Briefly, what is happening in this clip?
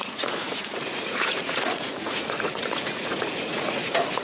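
Mountain bike rolling fast down a dirt singletrack: steady tyre noise on the dirt, with the bike rattling and clacking sharply over roots and bumps many times along the way.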